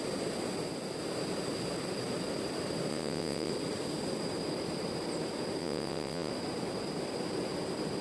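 River water rushing steadily past boulders and over small rapids. The river is running high and fast after heavy rain.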